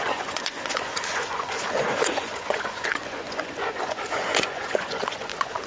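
Dog chewing and gnawing at a dry stick, with sharp cracks now and then, the loudest about half a second in, near the middle, and about four and a half seconds in.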